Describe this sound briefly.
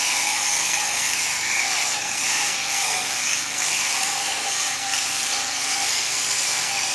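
Sheep-shearing machine running steadily, its handpiece cutting through a sheep's fleece.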